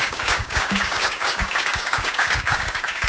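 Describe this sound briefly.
Audience applauding, many hands clapping together; it starts abruptly.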